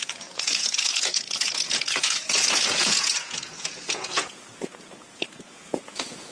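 Handling noise from a handheld camera: dense rustling and crackling of hands and clothing against the microphone for about five seconds. It then goes quieter, with scattered knocks of shoe footsteps on paving slabs.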